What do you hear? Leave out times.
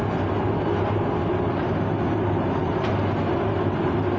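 Brucker pet cremation furnace running with its burner lit, a steady loud roar that does not change, with a few faint clicks over it.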